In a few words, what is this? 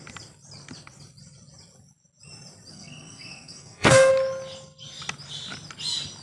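air rifle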